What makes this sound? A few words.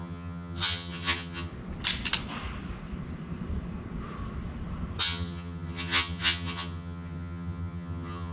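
rifle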